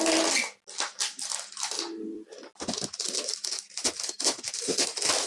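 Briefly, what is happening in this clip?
Clear plastic wrapping being peeled and pulled off a paper-wrapped parcel by hand: quiet, irregular crinkling and crackling.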